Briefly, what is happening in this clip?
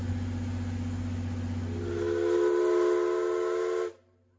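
Steam locomotive C11 123 standing with a steady hiss and low hum.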